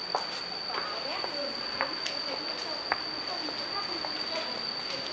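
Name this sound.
footsteps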